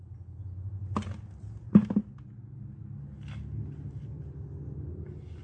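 Plastic 5-gallon buckets knocking as they are handled and pressed together into the stack: a light click, then one sharp hollow knock about two seconds in, then a few faint clicks.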